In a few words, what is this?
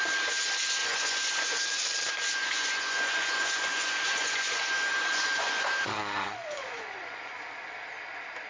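track saw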